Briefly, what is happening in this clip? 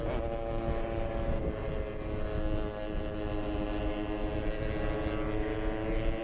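Yamaha RX-King's two-stroke single-cylinder engine running on the move, its note rising and falling with the throttle, over a steady rush of wind.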